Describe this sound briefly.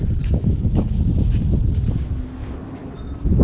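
Wind buffeting the camera's microphone in uneven gusts, a low rumbling rush that swells and drops several times.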